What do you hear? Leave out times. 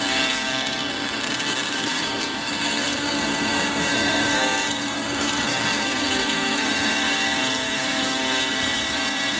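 AC TIG welding arc on cast aluminium, run at about 250 amps with a 125 Hz AC frequency, giving a steady buzzing hiss.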